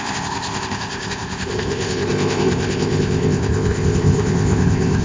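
Two small two-bladed helicopters running on the ground with rotors turning: a steady engine drone with a regular rotor beat. A steady whine joins about two seconds in, and the sound grows slowly louder.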